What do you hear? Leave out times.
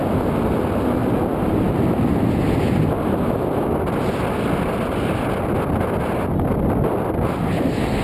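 Steady wind rushing over the camera's microphone during a tandem skydive under an open parachute canopy.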